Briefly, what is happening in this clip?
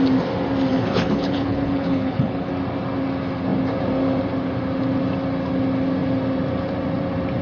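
Waste cooking oil being poured from a plastic jug through nested wire mesh strainers into a funnel, over a steady mechanical hum.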